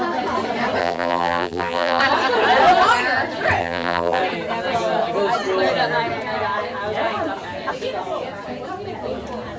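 Indistinct chatter of many overlapping conversations in a large room, several voices at once, loudest about two and a half seconds in.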